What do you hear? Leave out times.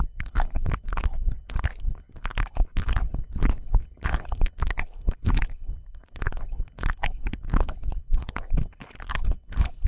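Intense close-up 'ear eating' mouth sounds: rapid wet clicks, licks and tongue smacks right against a binaural microphone, with a deep rumble underneath.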